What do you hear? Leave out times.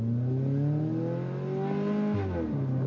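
2001 Subaru Impreza 2.5RS's 2.5-litre flat-four engine, heard from inside the cabin, working hard through an autocross course.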